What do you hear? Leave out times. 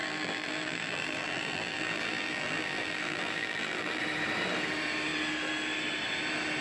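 iRobot Roomba 675 robot vacuum running on carpet: a steady whir of the vacuum motor and brushes with a few held whining tones.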